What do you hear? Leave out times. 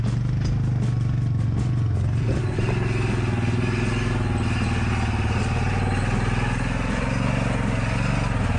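ATV engines running steadily at low speed over a rocky trail.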